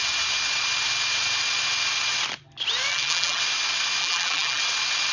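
FLEX 24V brushless hammer drill running free with no load in turbo mode, a steady high whine at full speed. The trigger is let go briefly about two and a half seconds in, then pulled again, and the motor spins back up with a quick rising whine.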